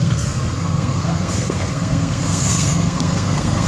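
Steady low drone of a motor vehicle engine running.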